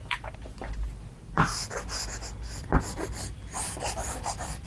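Chalk writing on a chalkboard: sharp taps as the chalk strikes the board, about a second and a half apart, with faint scratching strokes between them.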